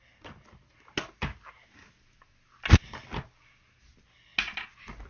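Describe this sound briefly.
Hard plastic toy school bus knocking and clattering as it is handled: a string of short, sharp knocks.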